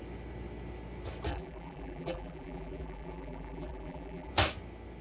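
Metal .50-cal ammo box knocking against the bike's rear rack as it is worked into place: a couple of light knocks, then one sharp, loud clank near the end, over a steady low hum.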